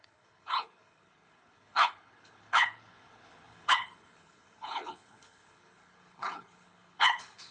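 A dog barking at its own reflection in a mirror, which it takes for another dog: about eight short, sharp barks at uneven intervals, a couple of them in quick pairs.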